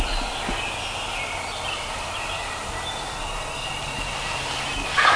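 A wild turkey gobbler gobbling once, about four and a half seconds in, the call lasting about a second.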